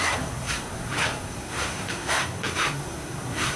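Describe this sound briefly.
A cat scraping its paws through granular litter in a plastic litter box, covering its urine.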